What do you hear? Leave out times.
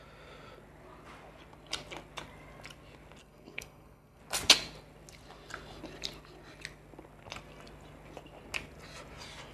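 Close-miked chewing and wet mouth sounds of a man eating fish curry and rice by hand.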